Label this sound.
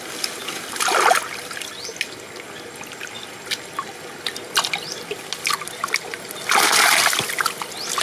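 water splashing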